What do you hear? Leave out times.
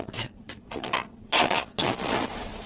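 Cast-iron grill grates knocking and clinking against each other and the stainless steel grill box as they are set in place.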